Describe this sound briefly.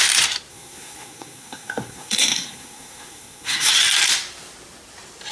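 Pieces of dry lasagna pasta clattering and rustling as they are picked from a pile on a wooden cutting board and dropped into small pots, in several short bursts.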